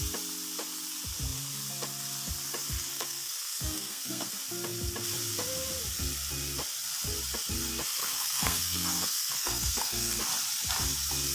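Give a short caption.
Shore crabs sizzling hard in hot oil in a frying pan just after vinegar has been poured in, the pan steaming.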